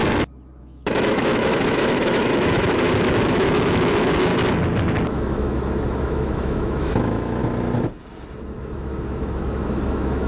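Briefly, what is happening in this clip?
Loud, steady noise of an AC-130 gunship's four turboprop engines and propellers, in several spliced stretches that cut off and change abruptly.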